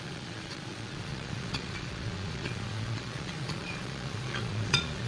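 A metal spoon clinking and scraping against a bowl while tuna and mayonnaise are stirred: a handful of light, irregular clinks, the loudest near the end.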